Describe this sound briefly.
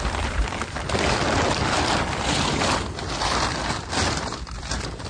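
Uneven rustling and crunching, as of dry leaves or crinkly material being stepped on or handled.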